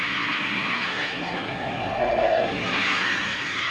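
Jet engines of a Boeing 747 airliner coming in low to land: a continuous rushing engine noise that swells to its loudest about halfway through, then eases a little.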